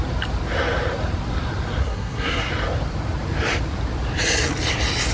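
A man's short, hissing breaths through the mouth, several times, as he reacts to the burn of a very spicy hot pot. A low steady hum runs underneath.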